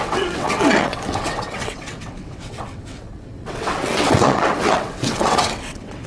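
Irregular knocks, scuffs and rustles of a person thrashing about and clambering over an office desk and chair, with the loudest bumps just under four and a half seconds in and near the end.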